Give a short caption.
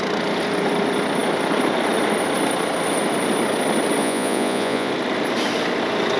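Heavy-duty tow truck's diesel engine running steadily while it manoeuvres with a pickup on its underlift.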